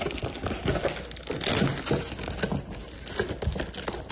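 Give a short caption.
Plastic shrink wrap being torn and crumpled off a sealed trading-card box, with irregular crackling and rustling as the box is handled and opened.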